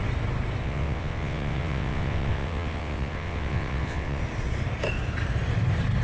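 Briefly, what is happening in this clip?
Car driving through town traffic.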